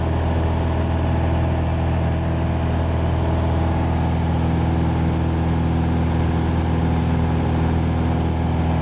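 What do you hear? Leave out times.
Cessna 172's piston engine and propeller droning steadily in cruise flight, heard inside the cabin.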